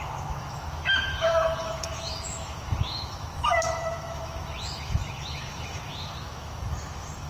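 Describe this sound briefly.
Beagles baying faintly as they run a rabbit's scent trail.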